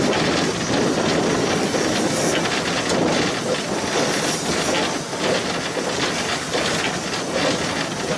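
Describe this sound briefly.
Cab of steam locomotive 434.2186 moving slowly, with steady steam hiss and the rumble and clatter of its wheels on the track.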